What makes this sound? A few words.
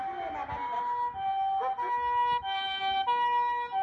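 ambulance siren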